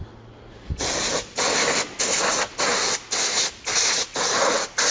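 Cleaning fluid sprayed in short hissing bursts, about two a second, washing dirt out of an automatic transmission's oil pan.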